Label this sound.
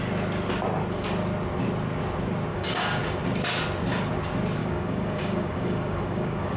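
hand tools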